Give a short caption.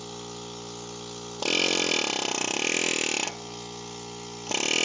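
Pneumatic air hammer with a chisel bit hammering at a stripped, seized screw in a brake hub, in four bursts of rapid blows.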